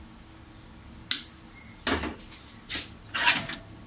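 Four short rustling handling noises about a second apart, from wire being worked on by hand, over a faint low hum.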